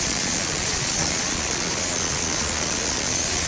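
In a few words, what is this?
wind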